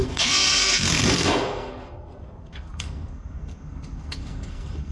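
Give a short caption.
Cordless Makita impact driver driving screws into sheet metal.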